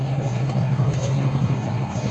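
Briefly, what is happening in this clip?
Steady low hum of an idling engine, broken by three brief, abrupt gaps.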